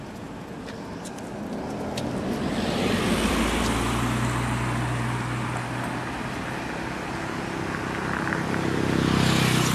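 Motor vehicles passing on the road with a steady engine hum. The first grows loudest about three and a half seconds in and fades, and a second swells in near the end.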